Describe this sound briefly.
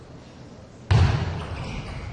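Table tennis ball sounds in a large hall: scattered short clicks and pings of the celluloid ball on bats and table, amid hall murmur.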